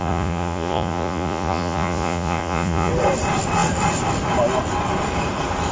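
Hong Kong Peak Tram funicular car running on its track, a steady rolling noise, with faint voices behind it.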